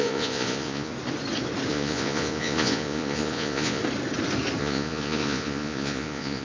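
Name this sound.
diesel locomotive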